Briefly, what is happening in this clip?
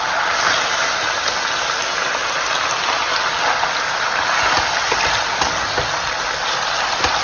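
Chicken and spinach sizzling steadily in hot oil in a frying pan.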